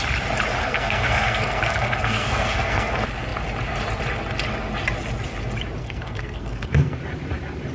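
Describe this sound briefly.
Butter-and-flour roux sizzling in a pan as it is stirred, with milk poured in and stirred through to make béchamel sauce. The utensil scrapes and clicks against the pan throughout.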